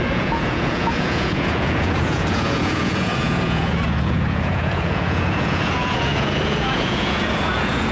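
Outdoor city ambience: a steady hum of traffic with indistinct voices of passersby.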